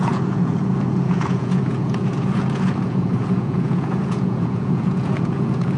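Cabin noise of an Airbus A330-300 taxiing, its Rolls-Royce Trent 700 engines at idle giving a steady low hum, with a few faint clicks and rattles from the cabin.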